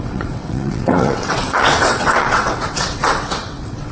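Brief, sparse applause from a small audience: a handful of separate hand claps starting about a second in and dying out after a couple of seconds.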